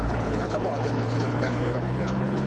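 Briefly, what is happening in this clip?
Ford Focus WRC rally car's turbocharged four-cylinder engine heard from inside the cabin, its pitch rising and falling with throttle and gear changes at moderate speed.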